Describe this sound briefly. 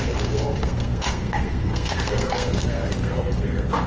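Trading card pack wrappers being torn open and crinkled by hand as the packs are unwrapped and the cards handled.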